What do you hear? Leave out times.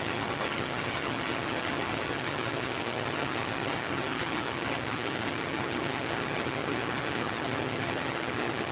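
Valasumani multicrop thresher running at a steady speed: a constant loud mechanical din with a low hum, as threshed grain streams from its outlet chute into a plastic tub.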